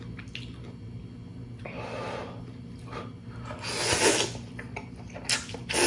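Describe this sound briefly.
Close-miked eating of instant ramyeon noodles.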